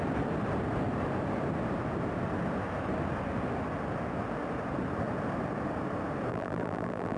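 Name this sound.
jet engine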